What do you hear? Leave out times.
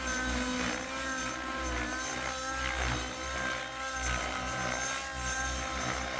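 XL Power Specter V2 Nitro RC helicopter's two-stroke glow (nitro) engine running at high revs during aerobatic flight.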